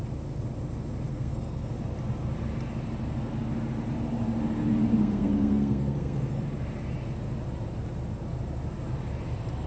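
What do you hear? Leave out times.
Steady low hum inside a car cabin while the car idles at a standstill.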